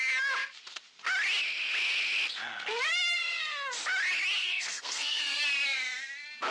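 Domestic cat yowling at a cobra in a series of long, drawn-out calls, each bending up and down in pitch, with short breaks between them. These are the threat yowls of a cat confronting a snake.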